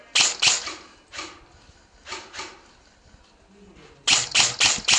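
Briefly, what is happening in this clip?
Airsoft gunfire.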